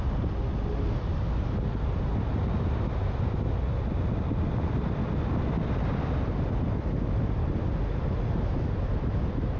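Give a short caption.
Steady road and wind noise of a car on the move, strongest in the low end.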